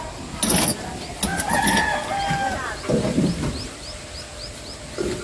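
A chicken calling for about a second, about one and a half seconds in, over a small bird's repeated high chirps; a few sharp clattering knocks come just before it.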